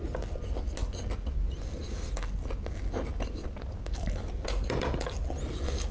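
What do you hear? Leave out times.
A person biting and chewing food, with irregular short crunches and clicks throughout.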